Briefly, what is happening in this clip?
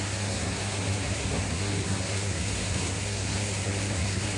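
Pressure-washer pump unit and Therma Tech hot-water boiler running together at full pressure: a steady low hum over a rushing hiss.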